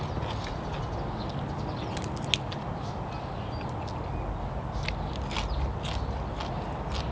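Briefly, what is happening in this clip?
A person chewing and crunching raw vegetables.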